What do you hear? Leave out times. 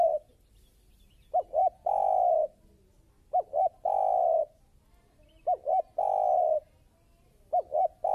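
Spotted dove cooing.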